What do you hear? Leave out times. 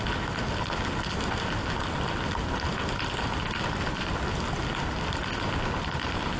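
Underwater seabed ambience heard through a GoPro Hero 3 in its waterproof housing: a faint, steady fizz of countless tiny clicks and crackles, with a few sharper clicks here and there.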